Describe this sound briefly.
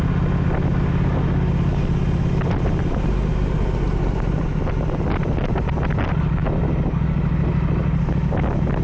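Motorcycle engine running at a steady cruise under wind buffeting the microphone.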